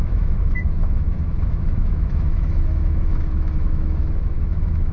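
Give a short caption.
Steady low rumble of a vehicle driving along the road.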